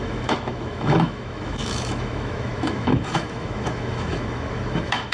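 Scattered metal clicks and clinks of a long socket extension working in an access hole in a Tesla Model S door's steel inner frame, starting a door handle mounting screw. There are about six sharp clicks, two of them close together near the end, over a steady low hum.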